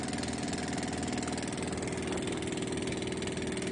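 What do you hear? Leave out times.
Tianli 30 hp boat engine in a wooden pompong running steadily at speed, not yet at full throttle, its pitch holding constant, with water spraying and rushing along the hull.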